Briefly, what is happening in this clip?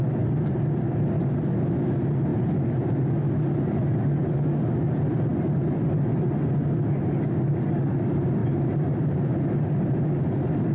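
Steady cabin noise inside a Boeing 787-8 airliner in flight: a constant low drone of the engines and the airflow over the fuselage, with no change in pitch or loudness.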